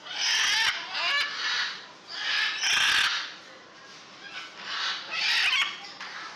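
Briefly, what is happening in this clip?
Parrots calling.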